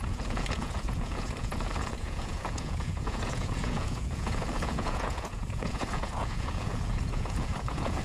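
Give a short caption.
Heavy wind noise on the microphone of a camera carried along on a fast mountain bike descent, over the constant clatter of the bike on rough trail.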